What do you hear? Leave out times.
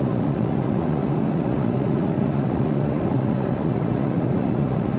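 Steady roar of airflow and engines inside an RAF Voyager tanker aircraft in flight.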